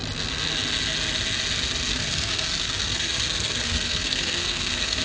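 Big conventional trolling reel loaded with wire line, its spool spinning with a steady high buzz as the line pays out, over the steady low drone of the boat's motor.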